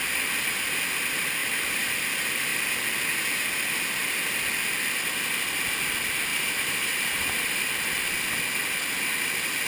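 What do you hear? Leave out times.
Steady rush of river whitewater: water pouring over a low dam spillway and churning in the standing wave below, close to the microphone.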